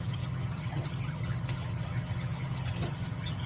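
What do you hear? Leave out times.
Protective plastic film and masking tape being peeled off an acrylic box, giving scattered crackles and snaps over a steady low hum.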